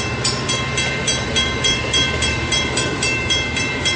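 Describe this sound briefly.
A train passing close by.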